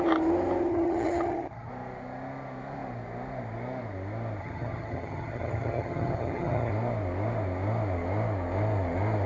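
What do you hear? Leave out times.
Small off-road 4x4 engines, Lada Niva among them, working hard up a rutted muddy slope. Revs rise and fall quickly as the wheels scrabble for grip.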